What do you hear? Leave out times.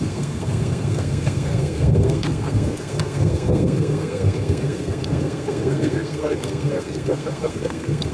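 Thunder rumbling through steady rain.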